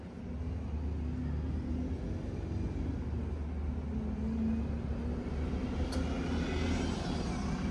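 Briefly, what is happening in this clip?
Street traffic: motor vehicle engines running close by over a steady low rumble.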